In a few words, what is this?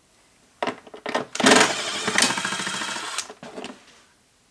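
power tool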